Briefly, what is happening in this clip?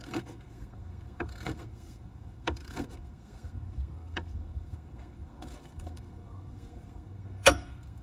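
Steel tools and suspension parts being worked by hand: scattered light metallic clicks and knocks.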